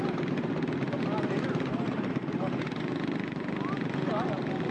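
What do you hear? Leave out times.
Go-kart engines running on a dirt track, rising and falling in pitch, mixed with spectators talking.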